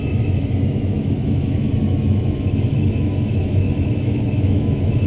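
Steady airflow noise over the canopy of an ASK-21 glider in flight, heard from inside the cockpit as a low, even rush. A faint thin tone slowly falls in pitch in the first half.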